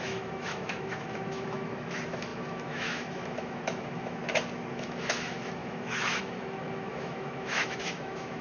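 Electric bicycle's rear hub motor spinning on its stock controller, a steady electric whine of several pitches, with scattered clicks and brief rustles of handling.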